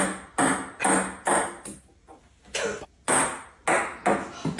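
Ping-pong balls bouncing on a wooden tabletop: about ten sharp, ringing clicks, roughly two a second, with a pause of nearly a second around two seconds in.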